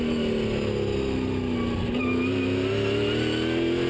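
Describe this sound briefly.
Stock car engine racing around a short oval.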